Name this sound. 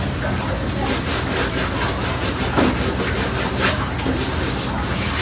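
scrub brush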